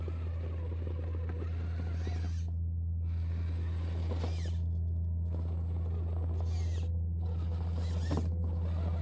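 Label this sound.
RC crawler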